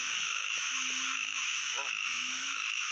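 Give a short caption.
A dense chorus of frogs calling, narrow-mouthed frogs (อึ่ง) among them: many short croaks repeating and overlapping over a continuous high-pitched trill.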